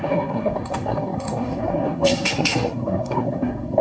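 Typing on a computer keyboard: a few scattered key taps, then a quick run of several keystrokes just after the middle, over the steady hum of a coffee maker running.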